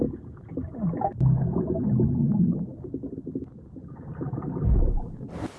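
Muffled underwater rumbling and gurgling picked up by a drop camera sinking into the ash plume of the Kavachi submarine volcano. A deep thud comes about four and a half seconds in.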